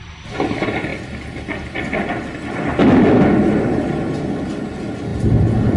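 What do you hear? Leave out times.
Thunderstorm with rain.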